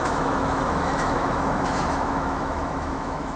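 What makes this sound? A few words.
outdoor ambience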